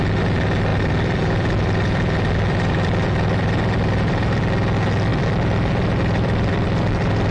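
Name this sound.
car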